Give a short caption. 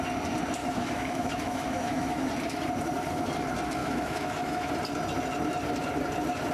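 Vertical ring-die centrifugal pellet mill running under load, pressing bamboo sawdust into pellets. A loud, steady mechanical noise with a constant whine.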